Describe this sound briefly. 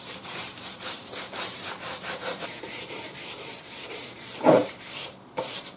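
Hand sanding with 220-grit sandpaper on an old Philco radio's outer case: quick, steady back-and-forth scraping strokes that scuff the gloss to a dull finish so paint will stick. A few knocks come as the case is handled.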